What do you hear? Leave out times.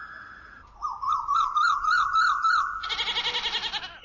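Goats bleating.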